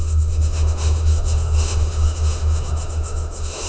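Powder eyeshadow being rubbed back and forth across the waxy surface of an encaustic painting, a continuous scratchy rub, over a steady low hum.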